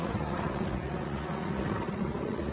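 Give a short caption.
Firefighting aircraft flying over, a steady engine drone with a faint high whine slowly falling in pitch, easing a little as it passes.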